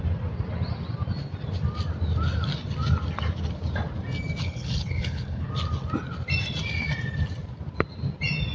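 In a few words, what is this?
birds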